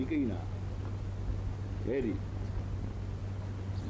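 A man speaking Telugu in short phrases: a few words right at the start and one brief word about two seconds in, with pauses between, over a steady hiss and a low constant hum.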